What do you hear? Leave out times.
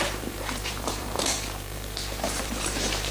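A bag being handled.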